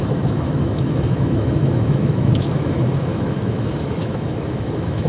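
Steady low rumble of a Tilt Train passenger carriage running along the track at speed, heard from inside the cabin, with a few faint clicks and ticks.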